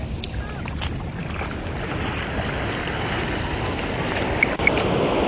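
Shallow ocean surf washing over sand, growing louder as a wave rushes in near the end. Two short sharp clicks about four and a half seconds in.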